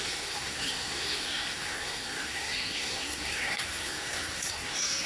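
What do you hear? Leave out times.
Birds chirping with many short scattered calls.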